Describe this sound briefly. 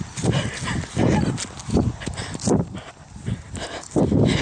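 Children running through a cornfield.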